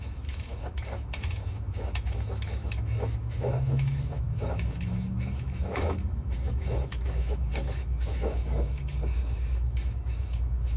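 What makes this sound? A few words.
spray paint can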